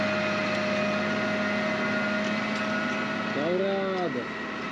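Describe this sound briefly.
New Holland T6 tractor's diesel engine running steadily as the tractor drives in close.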